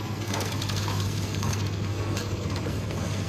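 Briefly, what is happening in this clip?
Supermarket background noise: a steady low hum with scattered light clicks and rustles.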